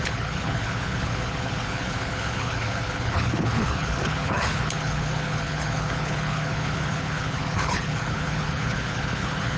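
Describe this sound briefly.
A steady mechanical hum from a running machine, with scattered sharp clicks and taps as wires and a wire stripper are handled.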